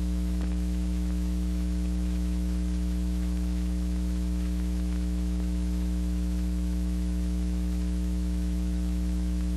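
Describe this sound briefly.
Steady electrical mains hum with a light hiss, the background noise of a silent film transfer.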